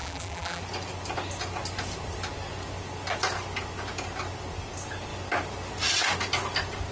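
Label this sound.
cordless drill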